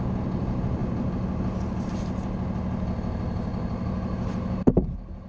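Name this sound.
engine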